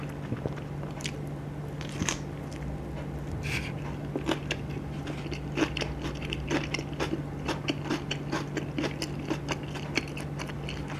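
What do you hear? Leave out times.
Close-up chewing of charcoal-crust tandoori chicken pizza: many small wet clicks and light crunches, with a steady low hum underneath.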